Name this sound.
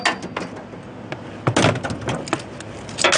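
scrap metal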